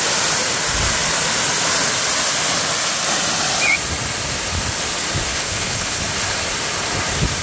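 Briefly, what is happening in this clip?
Waterfall pouring down a rock face and splashing onto boulders and into a pool.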